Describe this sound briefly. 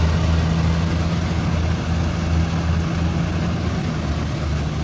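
Kubota DC-70X rice combine harvester running steadily while it harvests: a steady low engine drone with a broad mechanical rush from the machine over it.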